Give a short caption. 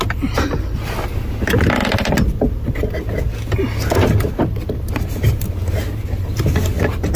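Small clicks, taps and rustles of hands handling plastic under-dash trim panels and wiring in a pickup's footwell.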